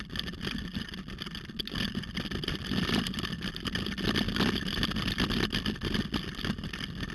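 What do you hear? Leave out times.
Steady, loud rush of wind buffeting the microphone together with rolling rumble from a handlebar-mounted camera on a dog-pulled rig moving fast over a paved road.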